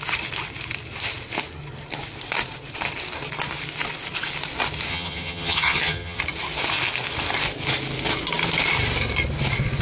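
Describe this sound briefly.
Plastic bubble wrap crinkling and rustling as it is handled and pulled off a paper-wrapped parcel by hand. Scattered sharp crackles run through it.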